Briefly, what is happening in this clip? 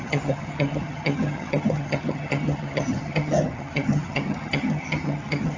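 Automatic soldering machine at work: a fast, even ticking from its mechanism, with a few sharper clicks now and then.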